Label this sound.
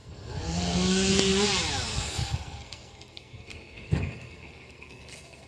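chainsaw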